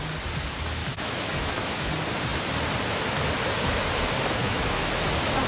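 Steady rush of water from a mountain stream and cascades along the trail. There is a brief break about a second in, after which it is a little louder.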